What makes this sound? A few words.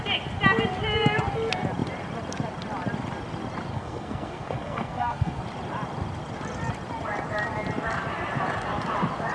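horse hooves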